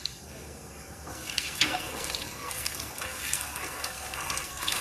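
Cooking oil heating for frying in a nonstick pan, crackling and sizzling in small ticks from about one and a half seconds in as a wooden chopstick is dipped in and stirred through it. A low steady hum runs underneath.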